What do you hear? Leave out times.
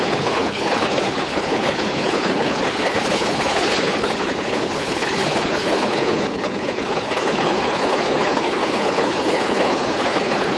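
Tank cars of a CSX sulphur freight train rolling past close by at speed: a steady rumble with wheels clacking over the rail joints.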